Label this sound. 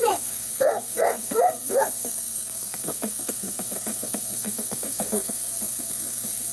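barking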